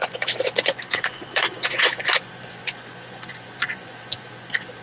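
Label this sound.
plastic packaging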